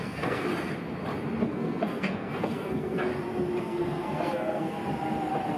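Freight train of container flatcars rolling past on the rails, with wheels knocking over rail joints and a steady rumble. About two and a half seconds in, a thin wheel squeal comes in and holds.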